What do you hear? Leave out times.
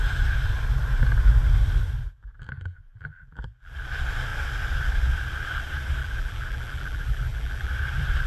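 Wind rumbling on a GoPro Hero3's microphone together with skis hissing and scraping over the snow on a descent.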